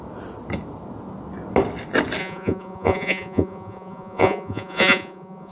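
A small kitchen knife cutting a lemon, its blade knocking about seven times on the hard surface beneath, a few per second, with the last two knocks the loudest.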